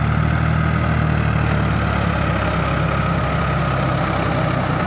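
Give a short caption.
Farmtrac 6050 4WD tractor's diesel engine running steadily under load, pulling a rotavator through wet paddy mud.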